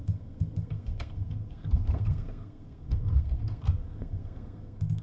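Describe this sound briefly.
Computer keyboard keys and mouse buttons clicking faintly and irregularly.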